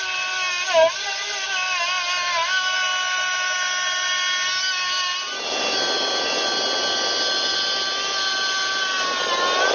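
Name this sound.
jigsaw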